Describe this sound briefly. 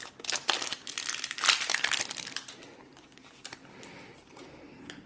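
A foil trading-card booster pack being torn open and crinkled.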